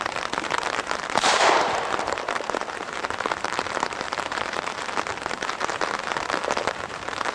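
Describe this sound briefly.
Steady rain pattering, a dense crackle.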